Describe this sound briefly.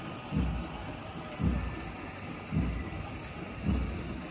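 Street parade sound.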